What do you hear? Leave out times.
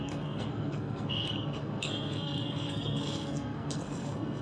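Wet eating sounds: fingers squishing rice into curry on a steel plate and a mouth chewing, with many small clicks, over a steady low hum.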